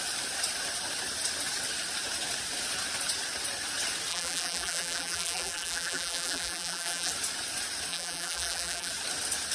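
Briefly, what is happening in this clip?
Light rain falling steadily, with scattered single drops ticking louder now and then.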